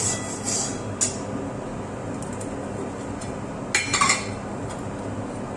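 Metal spatula scraping around the inside of a wok of oil, ending with a sharp clack about half a second in as it is set down against the pan. About three and a half seconds in, a few metallic clinks as a steel spice box with small tins is picked up.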